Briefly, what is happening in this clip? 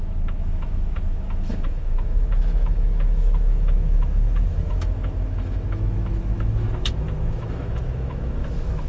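Volvo FH 460 truck's 13-litre six-cylinder diesel running on the road, a steady low rumble with road noise, rising and falling a little, with a few sharp clicks.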